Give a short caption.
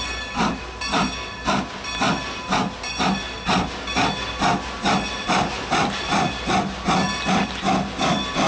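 Strasburg Rail Road No. 90, a 2-10-0 steam locomotive, working hard with sharp, regular exhaust chuffs that quicken as it gathers speed.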